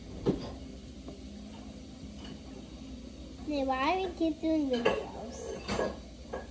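A few sharp clicks and knocks of a knife against a wooden cutting board as a loaf of banana bread is cut. A high voice gives a drawn-out sound of rising and falling pitch about three and a half seconds in.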